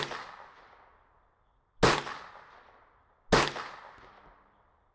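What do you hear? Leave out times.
Three .22 Long Rifle shots from a scoped Marlin Model 60 semi-automatic rifle.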